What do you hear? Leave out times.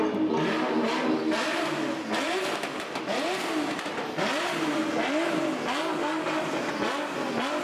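Nissan 370Z drift car, a 600 HP build, revving hard up and down over and over while its rear tyres squeal as it drifts in tight circles.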